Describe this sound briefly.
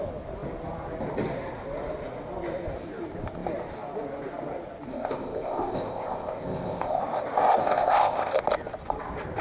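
Indistinct voices of people talking, with scattered knocks and rubbing as the handheld camera is moved and handled.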